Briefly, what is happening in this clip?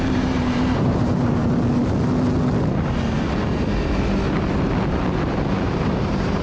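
BMW S1000RR's inline-four engine running under a rider's throttle.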